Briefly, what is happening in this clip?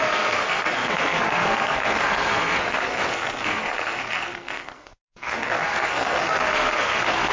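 A crowd clapping steadily, with faint voices underneath.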